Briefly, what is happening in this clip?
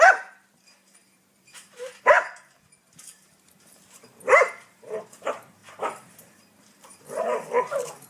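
Dog barking.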